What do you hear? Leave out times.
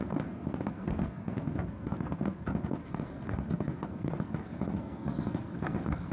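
A fireworks display.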